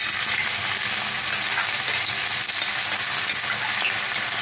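Finely chopped onion dropped into hot oil in a kadhai, starting to sizzle suddenly as it goes in, then frying steadily with small crackles and pops.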